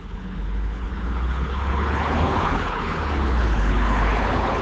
Best listening experience on headphones.
Emerging and decaying traffic sounds with laid back bird vocalisations.
Recording and monitoring gear: Zoom F4 Field Recorder, LOM MikroUsi Pro, Beyerdynamic DT 770 PRO/ DT 1990 PRO.
Thüringen, Deutschland, 23 July 2020